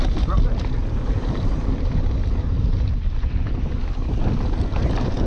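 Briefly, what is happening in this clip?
Wind buffeting a helmet-camera microphone at speed over the rumble and rattle of a mountain bike's tyres and frame on a loose dirt downhill trail, with scattered knocks from bumps.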